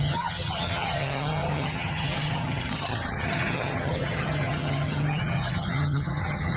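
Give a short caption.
Engines of demolition derby cars revving, the pitch repeatedly rising and falling as the cars accelerate and back off in the arena.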